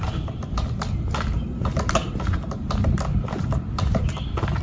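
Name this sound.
footsteps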